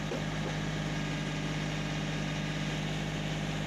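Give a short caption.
John Deere compact tractor's diesel engine running steadily at working speed, powering the backhoe's hydraulics while the bucket digs a trench.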